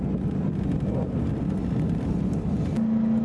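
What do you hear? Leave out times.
Off-road vehicle's engine running as it drives over sand, heard from inside the cab, with steady rumble and many small rattles.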